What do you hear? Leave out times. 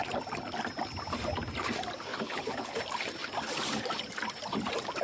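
Water lapping and slapping against the hull of a small wooden canoe, a dense run of irregular little splashes and knocks.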